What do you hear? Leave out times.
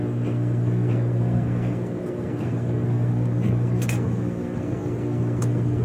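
Industrial sewing machine's electric motor humming steadily.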